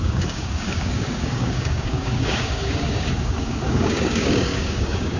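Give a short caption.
Street traffic passing an e-bike on the move, over a steady low rumble of wind on the microphone.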